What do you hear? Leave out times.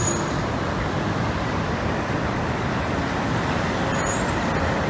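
Steady city street traffic noise: cars and trucks running by on a busy road.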